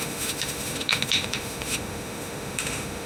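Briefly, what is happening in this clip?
Small plastic spatula scraping and tapping pressed powder makeup out of a plastic compact.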